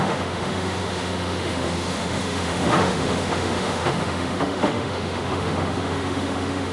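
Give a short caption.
Cat hydraulic excavator's diesel engine running steadily while its bucket digs into and handles a pile of broken concrete slabs.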